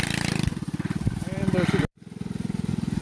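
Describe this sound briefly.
Go-kart's small single-cylinder engine running while it pulls branches with a tow strap.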